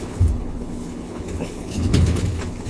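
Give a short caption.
A few dull thumps and soft handling noises as hands are wiped with napkins at a desk and the body shifts in the chair.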